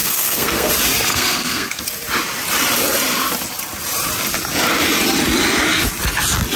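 Irregular breathy hissing and rustling from young African elephants right up against the microphone, as their trunks and skin brush close. The longest and loudest burst comes about five seconds in.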